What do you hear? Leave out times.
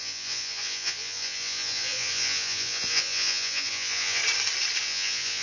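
Masala-stuffed small eggplants frying in hot oil with cumin seeds in a non-stick pan: a steady sizzle.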